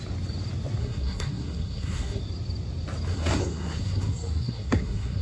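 Crickets chirping in a steady, regular pulse, a little under two chirps a second, over a low outdoor rumble. A few brief knocks and rustles come from the rigging and sail being handled, the sharpest about four and a half seconds in.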